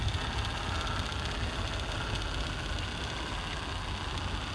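HO scale brass model of a Pennsylvania Railroad R-1 electric locomotive running slowly along the track: a steady, faint low hum from its motor and MP-type gearing, with a light hiss of the wheels on the rails.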